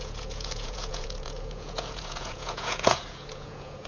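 Large kitchen knife sawing through the crisp breadcrumb crust of a fried chicken cordon bleu, a faint crackling crunch with small ticks. It ends in one sharp knock about three seconds in, as the blade goes through onto the plastic cutting board.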